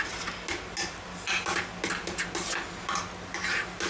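A spoon stirring thick tomato sauce in a small stainless steel bowl, clinking and scraping against the metal sides at an irregular pace.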